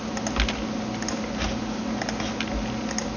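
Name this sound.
computer keyboard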